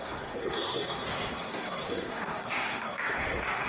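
Table tennis balls clicking off tables and bats across a busy sports hall: a few scattered high pings, over a background of voices. Near the end come a few short, louder rushing noises.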